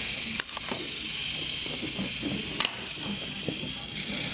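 Small electric motor of a battery-powered toy train engine running steadily as it pulls another engine along wooden track, with three sharp clicks as the wheels cross track joints.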